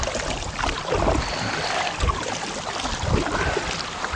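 Tandem sit-on-top kayak being paddled through calm water: paddle blades dipping and pulling, splashing and dripping alongside the hull, with irregular low thuds.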